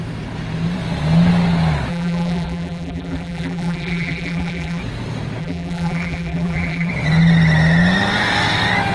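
Off-road 4x4 engine working through slippery wet grass, the revs rising twice, about half a second in and again past the middle. A high wavering whine joins it in the second half, typical of tyres spinning for grip.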